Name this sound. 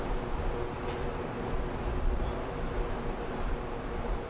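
jet engine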